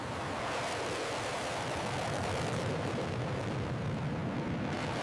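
Jet fighter engine at full afterburner on a takeoff run: a steady rushing rumble, heavy in the low end, that builds slightly.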